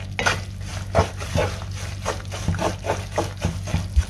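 Wooden spatula stirring and scraping chopped jaggery as it melts in ghee in a non-stick pan, in short strokes about twice a second. The jaggery is only being melted, not boiled into a syrup.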